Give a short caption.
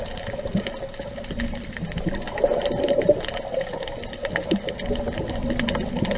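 Underwater ambience heard by a submerged camera: a steady, muffled water wash with a low hum running through it and many scattered faint clicks and crackles.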